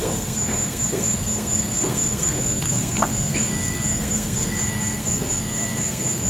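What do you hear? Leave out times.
Crickets trilling steadily at night, a fast high-pitched pulsing without a break, over a low steady hum.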